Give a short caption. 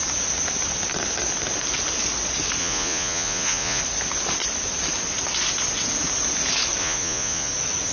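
A steady high-pitched insect chorus that swells and eases now and then, with scattered short rustles and clicks.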